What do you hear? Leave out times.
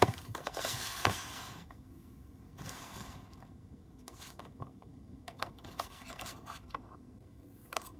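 Clear plastic lip balm boxes being handled.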